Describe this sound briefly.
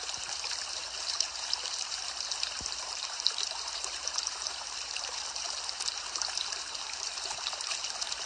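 Soft rain falling steadily: an even hiss of many fine drops.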